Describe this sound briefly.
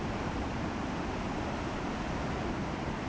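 Spokane River in spring runoff pouring through the open gates of the Post Falls Dam and down a rocky gorge: a loud, steady rush of white water.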